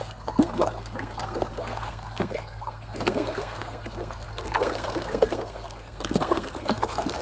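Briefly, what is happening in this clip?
Fish splashing and slurping at the water surface as they take floating feed pellets in an aquaponics fish tank, irregular splashes coming thick and fast. A steady low hum runs underneath.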